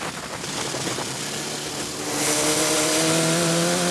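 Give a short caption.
Sports 2000 race car's four-cylinder engine at full throttle, heard from the open cockpit. It is held at high revs.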